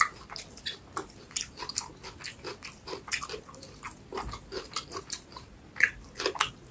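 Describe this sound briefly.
Close-miked chewing and mouth sounds of a man eating fish curry and rice by hand: a steady run of small clicks and smacks.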